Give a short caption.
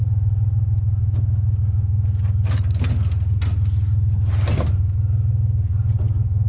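A truck engine idling steadily while a ratchet strap is cranked tight, in two long runs of rapid clicks, with a few single knocks of the strap hardware before them.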